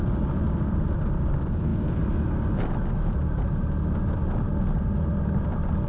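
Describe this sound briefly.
Motorcycle engine running on the move, its pitch rising and falling several times with throttle and speed. A heavy rumble of wind on the microphone sits under it, with a few brief knocks.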